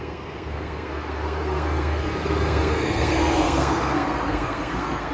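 Outdoor street noise with a passing vehicle that grows louder to its peak about three and a half seconds in and then fades, over a steady low rumble.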